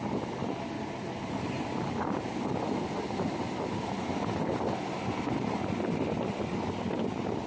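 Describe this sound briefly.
Wind buffeting the microphone on the roof of a moving jeepney, a gusty rushing noise over the vehicle's running rumble.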